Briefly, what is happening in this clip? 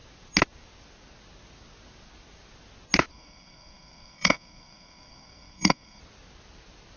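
Computer mouse clicking: about ten sharp single clicks at irregular intervals, two of them in quick pairs.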